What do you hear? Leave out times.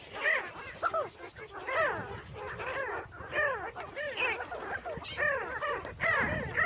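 A flock of pin-tailed sandgrouse calling at a waterhole, many short calls overlapping without a break.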